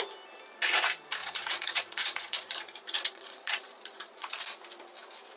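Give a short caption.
Clear plastic packaging bag being handled and crinkled, with irregular crackling bursts and a few sharp clicks.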